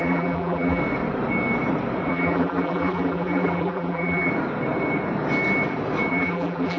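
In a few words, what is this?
reversing alarm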